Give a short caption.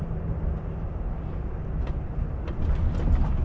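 Cab interior of a Volvo FH truck on the move.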